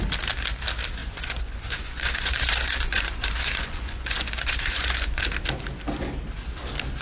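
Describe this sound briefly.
A 3x3 speedcube being turned by hand: runs of quick plastic clicking turns broken by short pauses, as the blindfolded solver executes from memory.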